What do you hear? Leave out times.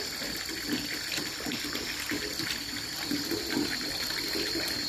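Running water, steady throughout.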